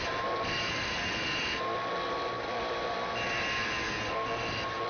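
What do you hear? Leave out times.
Cordless 4-inch angle grinder with an abrasive disc running at a steady whine while grinding the burr off the cut end of a threaded rod.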